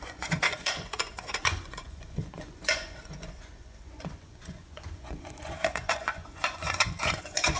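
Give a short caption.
Sharp clicks and light metallic clinking as a recessed ceiling downlight fitting and its lamp holder are handled, coming in scattered taps and two clusters of rapid clicks.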